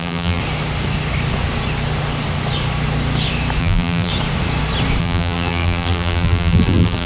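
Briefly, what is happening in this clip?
Footsteps on an asphalt street, with handheld-camera handling, over a steady low hum.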